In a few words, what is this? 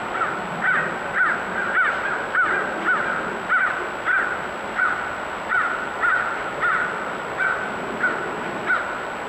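animal call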